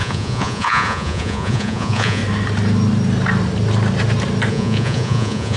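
White cardboard inner trays of a smartphone box being lifted and handled by hand: a few light taps and scrapes, with one sharper knock about half a second in. A low steady hum sits underneath from about one and a half seconds in.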